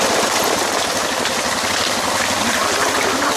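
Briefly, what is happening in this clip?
Suzuki DR650 single-cylinder motorcycle engine running under way on a rough trail, mixed with a broad rushing noise.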